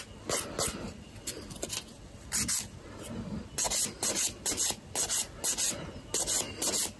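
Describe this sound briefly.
A nail file rasping across a fingernail in about twenty short strokes, in quick runs of two to six separated by brief pauses.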